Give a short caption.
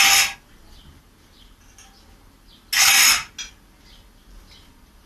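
Metal spoon and small metal bowl being handled while a liquid topping is spooned over pastry in a round baking tray.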